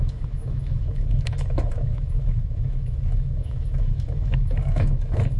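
Wind buffeting the microphone of a camera on a moving road bicycle: a loud, steady low rumble, with a few faint clicks over it.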